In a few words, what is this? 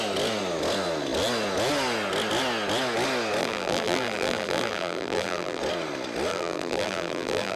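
chainsaw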